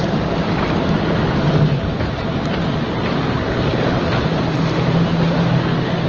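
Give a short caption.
Outboard boat motor running steadily at low speed, a constant low hum, with wind buffeting the microphone and water noise.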